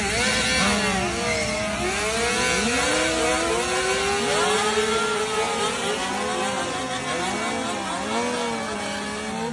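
Several sport motorcycle engines revving hard at once, their pitches repeatedly rising and falling and overlapping, as a bike spins its rear tyre in a smoky burnout.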